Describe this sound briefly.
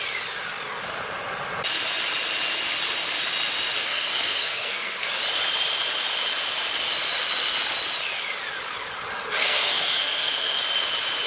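Chainsaw cutting into a large wooden workpiece spinning on a lathe: a loud, steady high whine that sags in pitch several times as the chain bites into the wood. The sound breaks off and starts again abruptly a few times.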